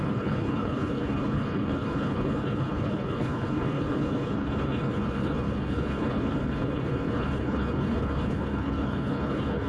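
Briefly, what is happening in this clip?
Airbus A319 jet engines at climb power, heard inside the cabin from a window seat by the engine: a steady, loud roar with several steady whining tones over it.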